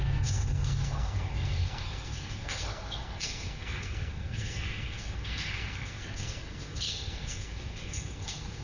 Valenciennes, France - Sewers soundscape
Sounds of the manholes, into the Valenciennes sewers. The traffic circle makes some redundant impacts.